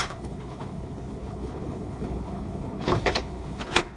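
A cabin door being opened: a few sharp clicks and knocks of the handle and latch about three seconds in and another sharp click near the end, over a low steady hum.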